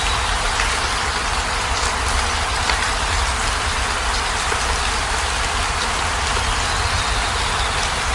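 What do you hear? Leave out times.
Steady hiss of falling water, even and unbroken, with a low rumble underneath and a few faint, short high tones here and there.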